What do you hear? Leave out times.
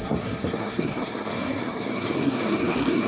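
PKP Intercity EP07 electric locomotive hauling a passenger train into the platform. Its running rumble grows louder as it comes close, and a steady high whine carries through.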